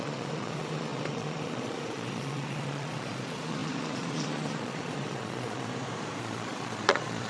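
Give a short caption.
Car engines idling and creeping through a traffic stop, the engine note shifting and swelling as vehicles move up, over a steady traffic hum.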